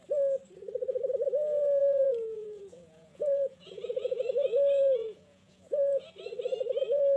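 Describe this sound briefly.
Barbary dove (puter) cooing over and over.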